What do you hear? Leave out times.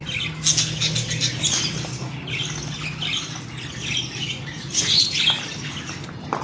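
A flock of budgerigars chattering and chirping, many short high calls overlapping.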